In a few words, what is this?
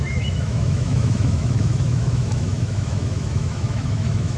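background rumble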